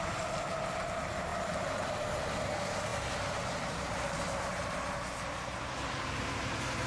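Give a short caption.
Diesel trucks and a bus passing on a highway.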